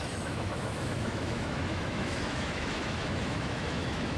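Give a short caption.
Norfolk Southern double-stack intermodal train passing at speed: a steady, loud rumble of steel wheels on the rails with a few faint clicks.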